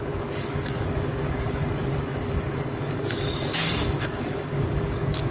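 Handling noise from crocheting around a hollow plastic toy bird: a crochet hook and yarn working stitches, with a few faint clicks and one short, louder rustle about four seconds in, over a steady low background hum.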